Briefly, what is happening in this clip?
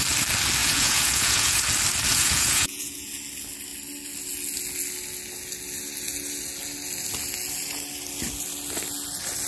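Bacon frying in a pan over a campfire.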